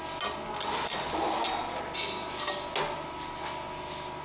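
Welding positioner turning a steel roll-cage tube in its chuck: a steady low machine hum with faint steady tones, broken by a few sharp metallic clicks, the loudest about three seconds in.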